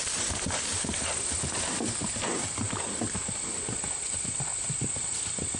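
Horse's hooves thudding on grass turf at a canter, growing fainter as the horse moves away.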